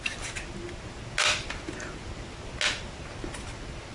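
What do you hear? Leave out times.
Three sharp plastic clicks and a few fainter ticks against near silence, from the DJI Mini 2 drone's body being handled as its rear battery compartment cover is worked open.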